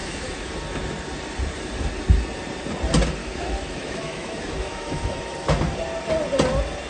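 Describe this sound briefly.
iRobot Roomba robot vacuums running with a steady hum.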